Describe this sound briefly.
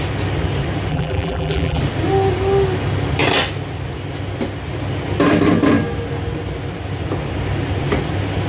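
Steady low hum of a kitchen range hood fan.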